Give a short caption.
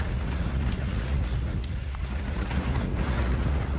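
Wind rushing over the microphone of a camera worn by a mountain biker descending a rocky trail at speed, with tyres crunching over gravel and stones and frequent short knocks and rattles from the bike over the rough ground.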